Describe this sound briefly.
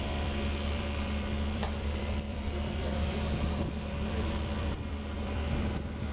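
Steady low engine drone, with wind on the microphone.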